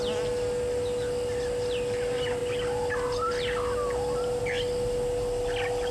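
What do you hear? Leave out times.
Birds chirping in the bush, many short downward-sweeping calls scattered throughout, over a steady low hum.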